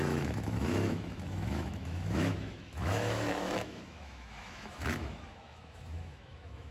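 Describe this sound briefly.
Monster truck engine revving hard in repeated surges.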